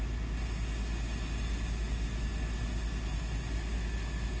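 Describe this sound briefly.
CF-104D Starfighter's General Electric J79 turbojet running steadily during a ground run: a loud, even rush of engine noise with a high, steady whine over it.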